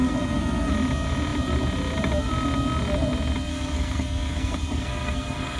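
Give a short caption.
Ultimaker 3 3D printer running a print: its stepper motors whine in several steady tones that change pitch every so often as the print head moves, over a steady low fan hum.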